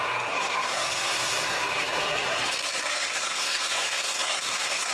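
Wood lathe running with a parting tool cutting into a spinning maple blank: a steady scraping over the lathe's hum and whine, with the cutting starting under a second in. A little clicking at each turn means the cut has not yet cleared a gouge in the wood.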